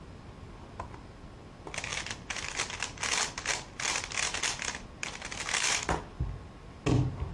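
A 3x3 Rubik's speedcube being turned very fast, a rapid run of clicking and rattling layer turns lasting about four seconds, starting about one and a half seconds in. A single sharp knock follows near the end.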